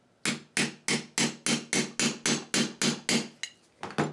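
Hammer striking a steel socket extension used as a drift, driving a ball bearing into a heated aluminium engine crankcase: about eleven quick taps at roughly four a second, then a short pause and two more taps near the end to seat the bearing fully.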